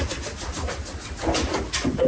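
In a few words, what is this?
rubbing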